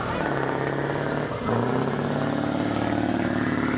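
Scania R500 logging truck's V8 diesel engine pulling away under load with a full timber load. There is a brief break about one and a half seconds in, then it pulls on louder with the pitch slowly rising.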